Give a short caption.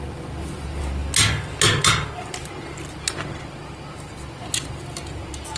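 Small handling clicks of soldering work on a toy's circuit board.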